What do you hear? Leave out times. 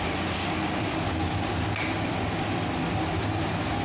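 Paintbrush strokes on corrugated cardboard: a soft, rapid scratching in runs of quick strokes, over a steady background hum.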